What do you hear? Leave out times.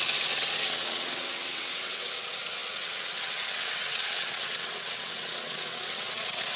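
Motorcycles riding one after another through a shallow ford: tyres splashing through the water while their engines run and rise in pitch as they pull through. The sound swells and fades as each bike passes.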